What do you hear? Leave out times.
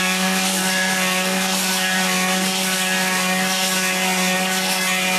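Clog-copying lathe running and carving a wooden clog: a steady motor hum with a strong low tone under the constant noise of the cutter shaving the wood.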